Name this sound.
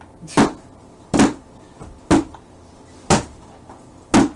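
cardboard box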